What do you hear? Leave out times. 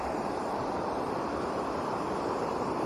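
Fast mountain stream rushing steadily through rocky pocket water, an even, unbroken water noise.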